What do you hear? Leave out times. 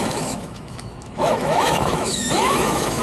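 Traxxas TRX-4 Defender RC crawler's brushed electric motor and gear train whining, the pitch wandering up and down with the throttle.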